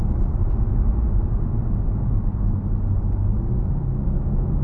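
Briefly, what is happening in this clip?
Volkswagen Golf R Mk7's turbocharged four-cylinder engine and road noise heard from inside the cabin while driving.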